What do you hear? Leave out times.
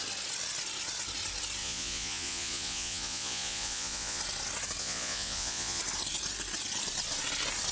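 Vapor Rino commercial vapor steam cleaner with hot water injection, its wand jetting steam against a car door panel: a steady, unbroken hiss.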